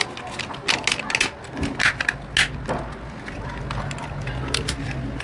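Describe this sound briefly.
Rapid plastic clicks and snaps of a TV remote control's plastic case being fitted and pressed together by hand.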